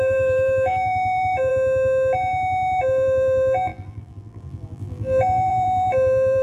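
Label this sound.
level crossing alarm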